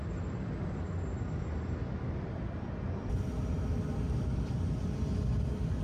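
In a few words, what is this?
traffic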